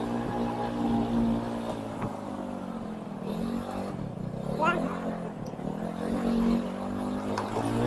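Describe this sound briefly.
Motorcycle engine at low speed, its pitch falling and rising as the throttle is eased and opened again for a run of speed bumps.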